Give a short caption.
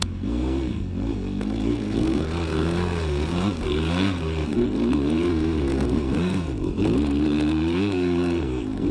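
Dirt bike engine heard from on board while riding, revving up and down over and over as the rider works the throttle and shifts gears.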